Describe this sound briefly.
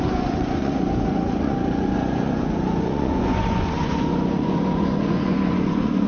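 Go-kart running at speed on a track, its motor note rising and falling slowly as it goes through the corners.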